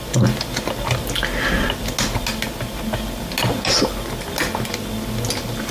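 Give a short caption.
Hook pick clicking and scraping against the pin tumblers of a cheap euro profile cylinder held under top-of-keyway tension: irregular small metallic clicks.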